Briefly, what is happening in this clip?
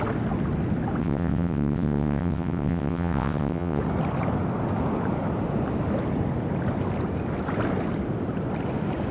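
Water sloshing around legs wading waist-deep through a river, with many small splashes over a steady rushing background.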